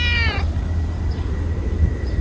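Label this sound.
cat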